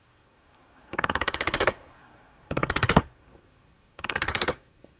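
Three short bursts of rapid, evenly spaced clicking from a power driver driving fasteners, faint, about a second and a half apart.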